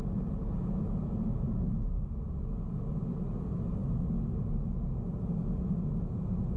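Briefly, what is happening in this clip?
Car driving steadily along a paved road, heard from inside the cabin: a constant low rumble of road and engine noise.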